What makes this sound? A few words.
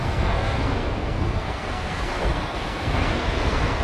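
ocean waves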